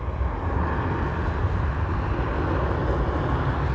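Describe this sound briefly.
Airbus A320neo jet engines at take-off power, a steady rumble that slowly fades as the aircraft climbs away.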